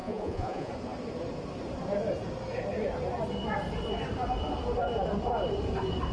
Cl., Medellín, Antioquia, Colombia - Estación metro San Antonio
Información Geoespacial
(latitud: 6.247298, longitud: -75.569717)
Estación San Antonio
Descripción
Sonido Tónico: Bulla de gente hablando
Señal Sonora: Llegada del metro
Micrófono dinámico (celular)
Altura: 1,60 cm
Duración: 2:50
Luis Miguel Henao
Daniel Zuluaga